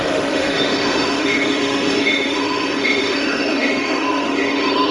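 Lionel O-gauge model trains running past close by on three-rail track: a steady rumble of wheels on the rails with a constant motor whine, and short high squeaks that recur every second or so.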